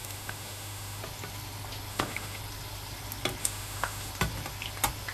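Chicken singaras deep-frying in hot oil: a steady sizzle of bubbling oil, with a few sharp pops and clicks scattered through it.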